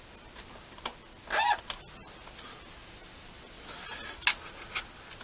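A few faint clicks and rustles of cables and plastic connectors being handled inside a PC case, the sharpest click about four seconds in.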